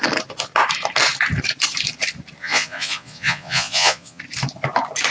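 Hands tearing open a hockey card box and its packaging: a quick run of faint crinkles, rips and rustles.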